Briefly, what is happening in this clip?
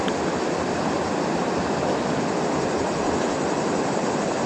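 Steady rush of river water flowing over a shallow gravel bed.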